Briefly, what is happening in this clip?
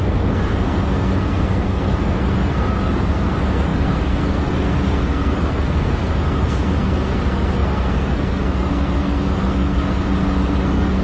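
Diesel-electric locomotive engines idling close by: a steady low rumble with a faint steady whine above it.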